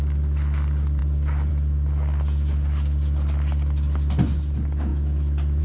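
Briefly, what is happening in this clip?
Kubota KX121-3 mini excavator's diesel engine running steadily as the machine lifts a heavy timber rafter on a jib boom.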